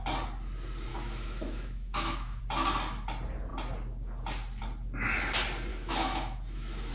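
A man doing rugby sit-ups: hard breaths and the rustle and scuff of his body as he drops back onto a floor mat and springs up to standing, heard as several short bursts over a low steady hum.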